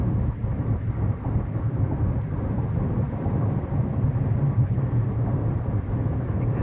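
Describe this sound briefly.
Steady road and engine noise heard inside the cabin of a moving car: a low, even rumble.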